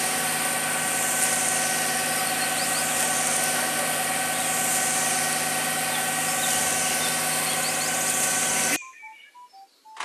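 Concrete mixer truck's diesel engine running steadily at a constant speed while the drum discharges concrete down the chute. It cuts off suddenly about eight and a half seconds in, followed by faint handling noises and a single click.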